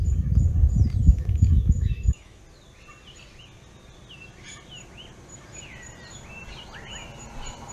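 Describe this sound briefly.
Outdoor evening ambience: birds chirping and calling, over a high, fast, even ticking.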